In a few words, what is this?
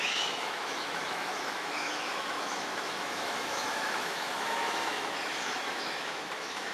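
bird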